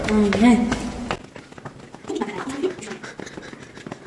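Footsteps climbing stone stairs, a string of faint scuffs and taps. A person's voice talks over the first second and murmurs briefly midway.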